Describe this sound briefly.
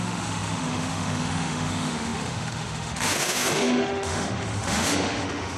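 Monster truck's big supercharged V8 engine revving up and down repeatedly, echoing in an arena.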